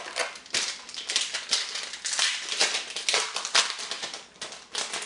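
Foil wrapper of a Yu-Gi-Oh booster pack crinkling and tearing as it is opened, with the cards being handled. It is a dense run of crackles and snaps that stops just before the end.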